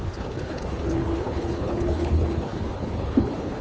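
Dark soba broth pouring in a thick stream into a stainless-steel pot, splashing into the liquid already in it, over a steady low rumble. A short knock sounds about three seconds in.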